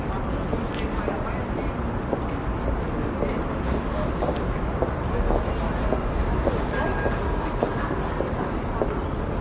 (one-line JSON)
{"title": "hilden, mittelstrasse, fussgängerzone", "description": "diverse schritte auf steingefliesstem boden, stimmen, einkaufstüten, ein fahrrad, eine krähe, kleines stundenläuten der reformationskirche, mittags\nsoundmap nrw:\nsocial ambiences/ listen to the people - in & outdoor nearfield recordings", "latitude": "51.17", "longitude": "6.94", "altitude": "58", "timezone": "GMT+1"}